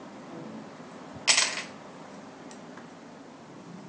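A single short, sharp clink of a small hard object being knocked or set down, about one and a half seconds in, over faint room hiss.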